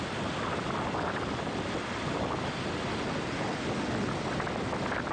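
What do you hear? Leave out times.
Steady rush of wind over the microphone from a moving vehicle, mixed with road and engine noise.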